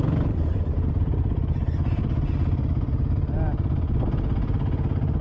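An off-road vehicle engine idling steadily close by, with an even low pulsing.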